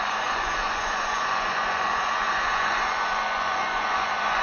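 Electric heat gun running steadily, blowing hot air onto an adhesive motorcycle tank-grip pad to make it pliable, with an even rush of air over a faint motor hum.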